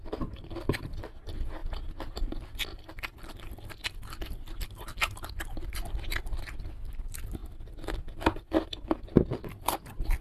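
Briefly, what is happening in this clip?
Close-miked eating: chewing with frequent crisp crunches and clicks from biting raw vegetables and a mouthful of rice and spicy beef, in an irregular, continuous run.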